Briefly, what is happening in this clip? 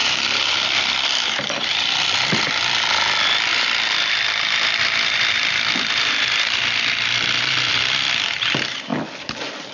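An electric fillet knife running steadily while filleting a crappie.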